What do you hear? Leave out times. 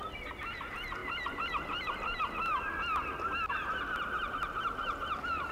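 A flock of waterbirds calling.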